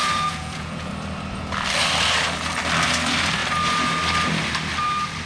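Compact track loader with a brush mower running steadily under load as it mulches a wooden shed, with a burst of crunching and splintering about two seconds in. Its backup alarm beeps a few times, one beep held longer near the end.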